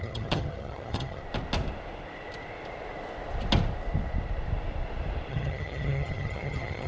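A steady low rumble with scattered sharp clicks and knocks, the loudest about three and a half seconds in, and a faint high whine that comes and goes.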